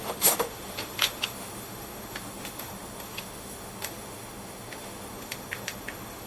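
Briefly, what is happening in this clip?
Light clicks and taps from handling a lit ear-scope, its cable and display.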